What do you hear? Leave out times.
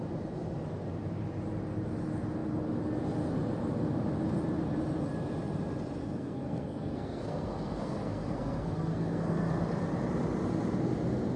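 Vehicle engines running at the ferry port.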